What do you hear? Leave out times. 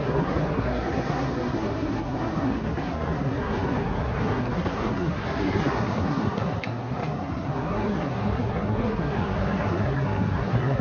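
Steady city street traffic: electric trolleybuses, cars and a streetcar moving past.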